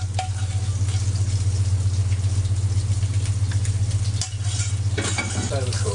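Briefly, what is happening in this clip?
Seafood sizzling on a hot kitchen grill and in a frying pan, over a steady low hum, with occasional clicks and scrapes of metal tongs and utensils.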